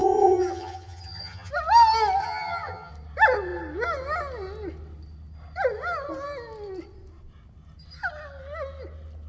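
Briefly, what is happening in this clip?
Huskies (sled dogs) howling and whining: a string of drawn-out calls that bend and fall in pitch, several overlapping.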